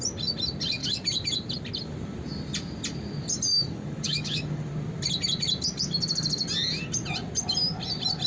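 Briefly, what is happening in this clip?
Male red siskin (Spinus cucullatus) singing.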